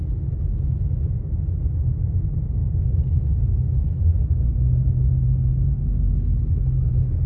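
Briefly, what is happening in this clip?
Car driving on a snow-covered road, heard from inside the cabin: a steady low rumble of engine and tyres.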